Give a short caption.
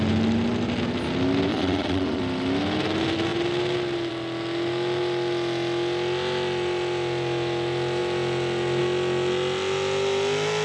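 A pro stock 4x4 pickup's big-block engine with a single four-barrel carburetor runs at full throttle, pulling a weighted sled.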